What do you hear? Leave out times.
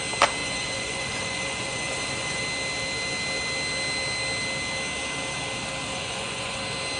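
Table saw running with no load, its spinning blade giving a steady whine.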